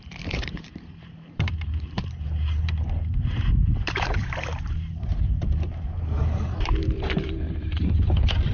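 A small motor on a bass boat starts suddenly about one and a half seconds in and runs with a steady low hum, under sharp clicks and knocks from the fish and tackle being handled on the deck.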